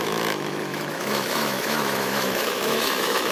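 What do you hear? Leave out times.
Small gas engine running after a warm pull-start, revved up and back down several times between spells at a lower speed, running smoothly.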